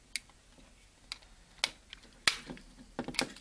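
Krone insertion tool punching wires into the IDC terminals of an NTE5 telephone socket: a series of sharp plastic clicks and snaps, the loudest about two seconds in, with a quick run of clicks near the end.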